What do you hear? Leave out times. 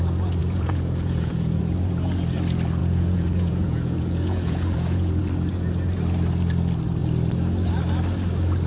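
Jet ski engine idling steadily, a low even drone.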